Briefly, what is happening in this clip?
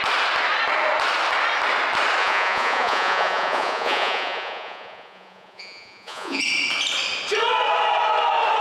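Table tennis ball clicking off rackets and the table during rallies, under a steady din of voices.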